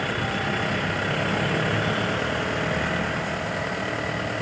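Heavy diesel vehicles, an excavator and trucks, running and idling together as a steady rumble.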